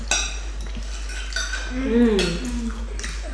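Forks and spoons clinking and scraping on dinner plates as people eat, in scattered sharp clicks. A brief voice sound about two seconds in.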